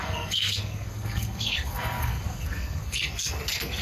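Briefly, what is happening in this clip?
Budgies chirping and chattering.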